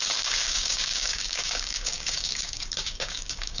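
Foil cheese wrapper crinkling steadily as it is folded up by hand, with a few sharper crackles near the end.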